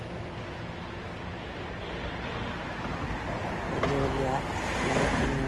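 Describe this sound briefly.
City street noise: a steady rush of road traffic.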